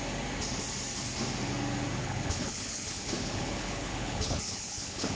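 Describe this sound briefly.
Small vertical form-fill-seal powder packing machine running continuously, with a steady motor hum.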